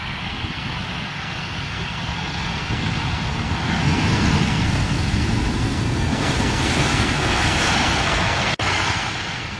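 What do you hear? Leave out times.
Jet engines of landing airliners.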